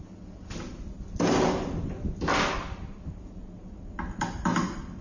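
Sheet-metal bottom cover of a microwave clanking against the metal chassis as it is handled: a loud clank about one and a half seconds in, another about a second later, and a few lighter knocks near the end.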